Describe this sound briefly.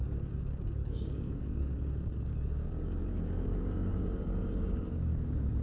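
Yamaha Aerox 155 scooter's single-cylinder four-stroke engine running under way, heard from the rider's seat, its revs rising and easing several times as the scooter speeds up and slows in traffic.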